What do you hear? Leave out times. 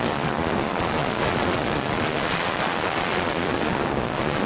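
Mekong speedboat running at speed: steady engine drone mixed with wind buffeting the microphone and water rushing past the hull.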